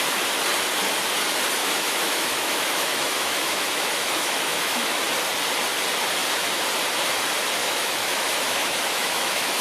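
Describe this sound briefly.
Steady, even rushing noise like running water, with no distinct events in it.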